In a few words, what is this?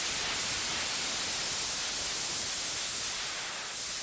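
cold gas thruster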